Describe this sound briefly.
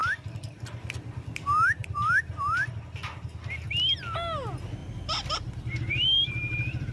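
Alexandrine parakeet whistling.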